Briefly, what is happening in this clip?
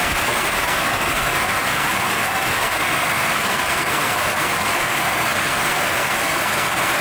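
Water pouring over a wide, low step of rock cascades into a pool: a steady, unbroken rush.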